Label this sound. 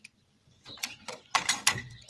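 hand tools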